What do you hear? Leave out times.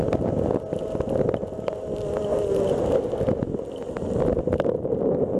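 Rotax Senior Max 125cc single-cylinder two-stroke kart engine heard onboard at racing speed, its pitch falling off the throttle into corners and climbing again as it pulls out and down the straights, several times over.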